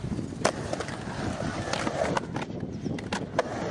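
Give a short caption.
Skateboard wheels rolling over a concrete park with a steady rumble, broken by several sharp clacks of the board and trucks striking the concrete and coping.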